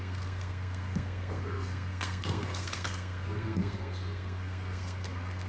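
Adhesive tape pulled off a roll in a few short rasping strokes about two to three seconds in, amid small clicks and taps of drone parts being handled on a cutting mat, over a steady low hum.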